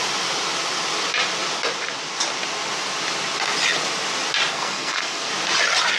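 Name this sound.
spoon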